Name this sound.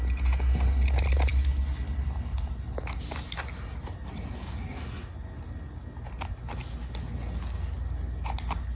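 knife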